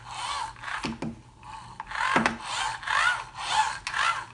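Hand-worked tool parts scraping and rubbing in a series of about five short strokes, some with a brief squeak that bends up and down in pitch.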